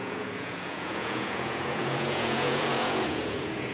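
A pack of street stock race cars running on a dirt track, their engines swelling louder as the cars come through the turn and easing off near the end.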